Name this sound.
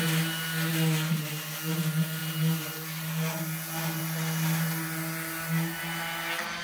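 orbital sander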